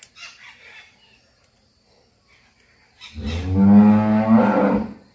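An ox mooing: one long, low moo lasting about two seconds, starting about three seconds in. A few faint clicks come before it.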